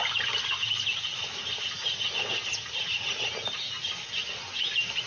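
A steady chorus of high, rapid chirping calls from small wild animals, with a few brief rising whistles over it.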